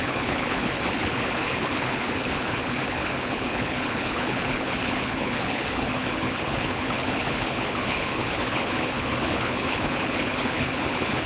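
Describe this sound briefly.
Heavy rain falling steadily on a greenhouse's plastic roof and wall panels, an even, unbroken hiss.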